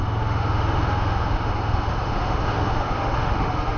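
Royal Enfield Himalayan's single-cylinder engine running steadily while the motorcycle is ridden along.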